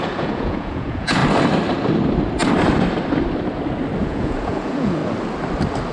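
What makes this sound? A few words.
shotgun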